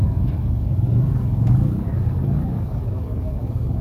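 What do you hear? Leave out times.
Low, steady rumble of vehicle engines and street traffic, with faint crowd voices underneath.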